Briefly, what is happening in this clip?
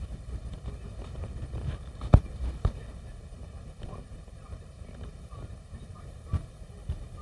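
Fingertip taps on a tablet's touchscreen while typing on the on-screen keyboard.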